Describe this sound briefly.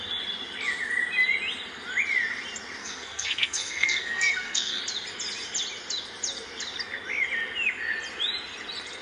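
Small birds chirping and calling over and over in short, separate notes.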